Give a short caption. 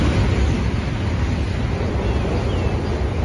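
High-speed train rushing through a station at speed.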